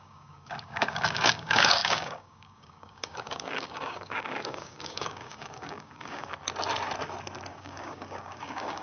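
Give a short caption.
Hands handling plastic toy trucks and track pieces: irregular clicks, knocks and scrapes.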